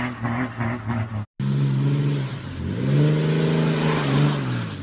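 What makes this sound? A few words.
pickup truck engine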